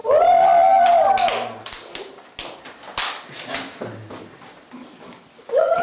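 A boy's loud, long shout, followed by a run of sharp claps and slaps over a few seconds, with another short shout near the end.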